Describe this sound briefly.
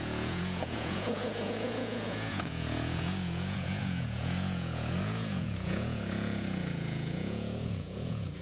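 Adventure motorcycle engine revving hard, its pitch rising and falling again and again as the bike labours under load up a steep dirt climb.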